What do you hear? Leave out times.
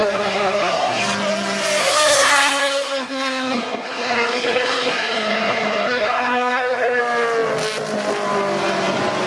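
Súper TC2000 touring cars passing one after another at racing speed, their engine notes rising and falling as they approach, change gear and go by. Several cars overlap at times.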